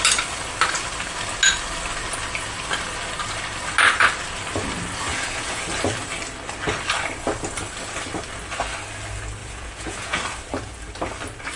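Metal spoon knocking and scraping against a cooking pot as yogurt is added to chicken and stirred in, over a faint sizzle. A few sharp knocks come first, the loudest a pair about three and a half seconds in, then softer, scattered scrapes.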